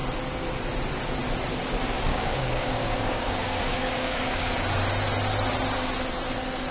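MAN single-deck city bus driving past below and pulling away, its engine running low under a steady droning hum.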